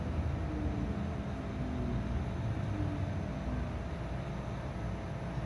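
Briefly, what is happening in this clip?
MTR M-Train electric multiple unit slowing into a station: a steady running rumble with a motor whine that falls in pitch as it brakes to a stop.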